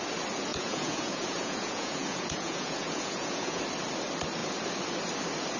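Steady rushing water, with three sharp knocks of a large knife blade against bamboo, about two seconds apart.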